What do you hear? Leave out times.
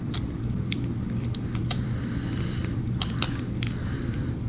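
Kitchen shears snipping through a snapper's fins, with irregular sharp clicks and snips, over a steady low hum.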